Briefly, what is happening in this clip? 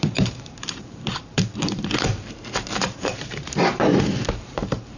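Knife blade slicing through packing tape on a cardboard box, with tape tearing and crinkling and the box scraping as it is handled.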